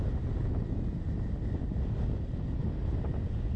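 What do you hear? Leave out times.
Steady rumble of a vehicle on the move: engine and road noise, heaviest in the low range, holding an even level throughout.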